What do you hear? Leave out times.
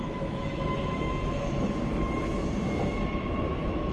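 Train moving through the station.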